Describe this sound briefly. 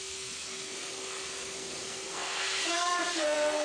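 A steady, even hiss of a running fan-like machine with a constant hum underneath.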